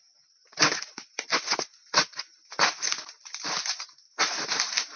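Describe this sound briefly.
An oil palm harvesting chisel (dodos) on a long metal pole is jabbed repeatedly into the bases of the palm fronds, making a run of sharp chopping knocks.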